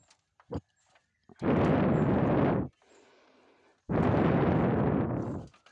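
Splendor motorcycle's single-cylinder engine firing in two loud bursts of rapid exhaust pops, each a second or so long, as the rear wheel is turned by hand in second gear to bump-start it because the kick starter has failed. There is a short click just before the first burst.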